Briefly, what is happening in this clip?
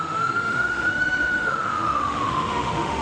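Tractor-drawn fire department ladder truck moving off, first a loud, steady rumble of vehicle noise.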